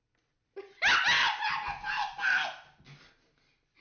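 A Nerf Rival Roundhouse XX-1500 blaster fires about a second in, a sharp shot, followed by about two seconds of loud yelps and laughter.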